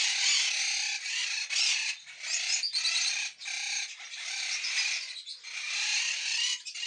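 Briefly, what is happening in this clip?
A group of monk parakeets (quaker parrots) calling without let-up, a dense, high-pitched chatter of squawks and screeches with only a few brief breaks.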